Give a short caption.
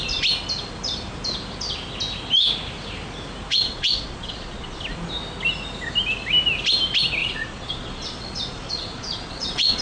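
Songbirds in woodland chirping and calling, several at once: many short high notes and trills, some sweeping sharply down in pitch, coming thick and fast.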